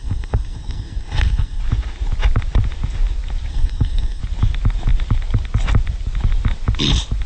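Running footfalls on a dirt forest trail: quick, uneven thuds and crunches a few times a second, with a few louder, hissier bursts near the end.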